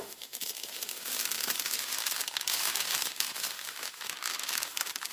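Plastic packaging crinkling and rustling as it is handled: a continuous run of small crackles as a clear plastic bag of packaged meat is rummaged out of a plastic-lined box.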